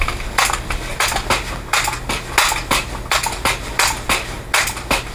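A string of sharp, irregular metallic clicks and taps, about three a second, from a scoped air rifle being handled at its action.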